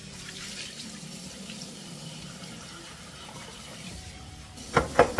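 Kitchen tap running and water splashing into a sink as raw chicken pieces are rinsed in a pot and the water is poured off. Three quick knocks come close together about four and a half seconds in.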